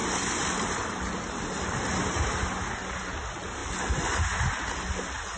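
Small waves washing onto a pebble beach as a steady rush, with wind buffeting the microphone in low gusts, strongest about four seconds in.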